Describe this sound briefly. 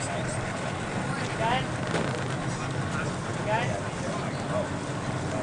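Harbour ambience: a steady rush of wind and water with indistinct voices of the catamaran crews calling in the background.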